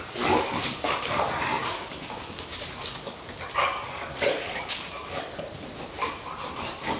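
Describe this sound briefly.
Two dogs play-fighting, with short, irregular dog vocalizations mixed with scuffling and clicking of paws and bodies on a stone floor.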